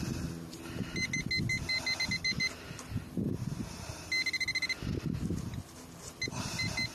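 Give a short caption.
A metal detector beeping on a buried target.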